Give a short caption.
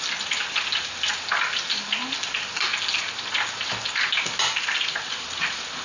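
Curd-dough rings frying in hot oil.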